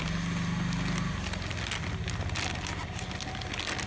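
Straw and polythene bag rustling and crinkling in short scattered crackles as straw is pressed down into the bag, over a steady low hum.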